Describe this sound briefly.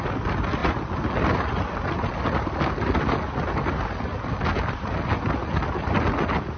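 A moving passenger train heard from an open coach window: steady, loud running noise of wheels on the rails, mixed with wind buffeting the microphone.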